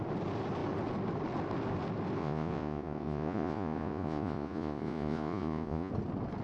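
Wind buffeting the camera microphone: a loud, steady, rumbling roar with no distinct events.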